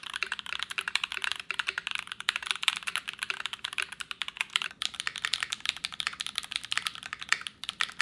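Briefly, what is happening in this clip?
Fast, continuous typing on custom-built mechanical keyboards, a dense clatter of keystrokes.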